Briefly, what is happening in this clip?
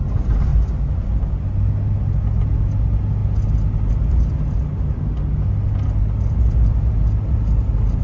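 Jeep Wrangler LJ Unlimited's 4.0-litre inline-six and its tyres on snowy gravel, heard inside the cabin as a steady low drone while the Jeep drives along.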